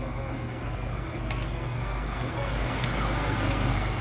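Steady low hum and rumble of background noise that swells about three to four seconds in, with a single clink of cutlery on a plate about one and a half seconds in.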